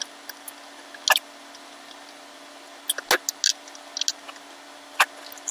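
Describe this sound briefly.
Magnetron ignition pickups on an AeroVee engine being taken off, reversed and refitted: sparse sharp clicks and short scrapes of small parts and hand tools.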